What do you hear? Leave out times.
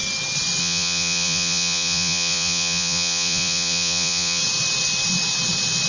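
Light training aircraft's cabin noise on final approach: a steady hiss with a low engine drone underneath and a thin high whine that drifts slightly up in pitch and back down.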